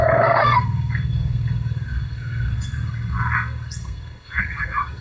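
Black-capped lory calling: one loud harsh call about half a second in, then several softer, shorter calls. A low steady hum runs underneath and stops near the end.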